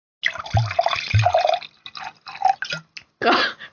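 A person gulping down a drink close to the microphone, a little glug glug, with two deep gulps about a second in, then a few smaller liquid sounds and a short louder noise near the end.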